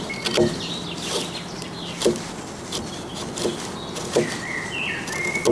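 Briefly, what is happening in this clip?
Small blade of a Victorinox Huntsman pocket knife cutting slivers out of the gaps between the tines of a carved wooden fork.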